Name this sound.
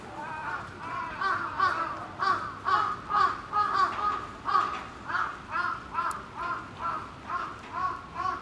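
crow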